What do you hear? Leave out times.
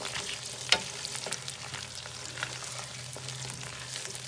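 Sliced onions sizzling loudly as they go into hot oil in a steel pot, with the steel ladle clicking against the pot now and then as they are stirred. A low hum comes and goes under the loud part.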